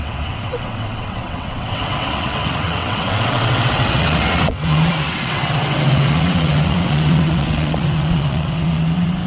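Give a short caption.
Conventional school bus driving past with a loud droning whine from its rear axle gears, which shifts in pitch as the bus goes by and fades as it pulls away, over engine and tyre noise.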